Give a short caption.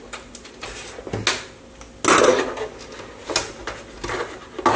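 Hands working wires and small hand tools against a plastic housing: scattered small clicks, taps and rustles, with a few louder bursts of handling noise.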